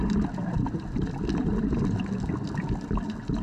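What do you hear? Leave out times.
Scuba diver breathing through a regulator underwater.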